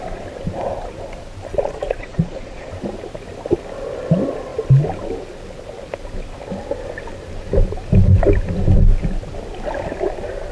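Muffled underwater sound heard through a submerged camera's waterproof housing: water moving and gurgling, with scattered small clicks and a louder low rumble about eight seconds in that lasts a second and a half.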